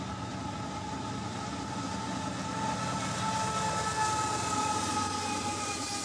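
Canadian Pacific diesel freight train passing close by: the locomotive and then loaded hopper cars rumble past on the rails. Two steady high-pitched tones ring above the rumble the whole time.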